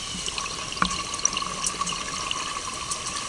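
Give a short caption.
Scuba diver's breathing heard underwater.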